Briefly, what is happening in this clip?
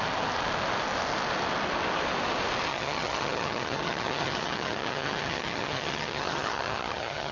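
Aerojet Rocketdyne RS-68A liquid-hydrogen/liquid-oxygen rocket engine firing on a test stand during a hot-fire acceptance test.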